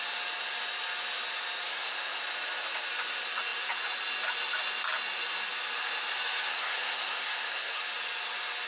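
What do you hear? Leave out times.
A steady whirring hiss runs throughout, with scattered light clicks and taps from tools and containers handled while mixed epoxy is packed into a seam of a plywood boat hull.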